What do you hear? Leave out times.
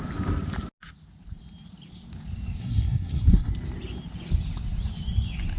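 Small birds chirping in short, repeated calls over a low, gusty rumble of wind on the microphone.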